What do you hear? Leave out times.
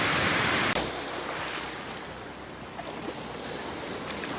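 Ocean surf washing onto a sandy beach, a steady rush.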